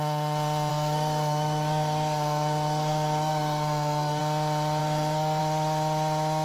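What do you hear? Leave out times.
Husqvarna 445 two-stroke chainsaw with a ripping chain at full throttle, cutting steadily lengthwise through a log without bogging down. Its note sags slightly a couple of times under load.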